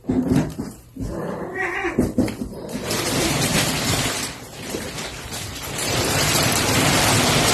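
Russian Blue kittens giving a few short mews, followed from about three seconds in by several seconds of loud rustling noise.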